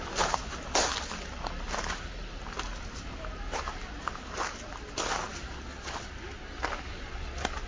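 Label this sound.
footsteps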